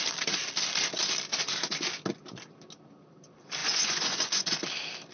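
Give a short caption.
Clear plastic bags holding the yellow sprues of a plastic model kit being handled, crinkling and rustling, with the hard plastic parts rattling inside.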